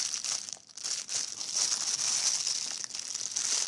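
Plastic bags crinkling as a hand squeezes and handles bagged foam putty, with a brief lull about a second in.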